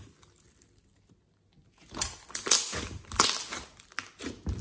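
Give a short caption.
Glossy slime with clay mixed in being squeezed, stretched and folded by hand, giving irregular wet squelches and crackling pops.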